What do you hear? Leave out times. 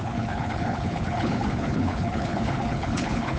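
Diesel engines running under load: a Hyundai mini excavator working its boom and bucket, digging and dumping soil, together with the chugging single-cylinder diesel of a three-wheeled farm truck.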